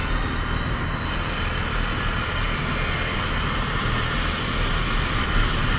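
ATV riding steadily along a dirt trail: the engine running with tyre and wind noise as a constant rushing hiss, with no sudden knocks or changes.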